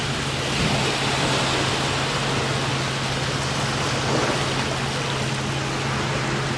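Steady, even rushing noise, like wind or running water, with a low steady hum beneath it. A single held note cuts off just after the start.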